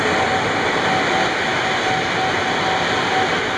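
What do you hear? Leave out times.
EF510 electric locomotive hauling 24 series sleeper coaches pulls out of a station and rolls past along the platform: a steady, even running noise of the train.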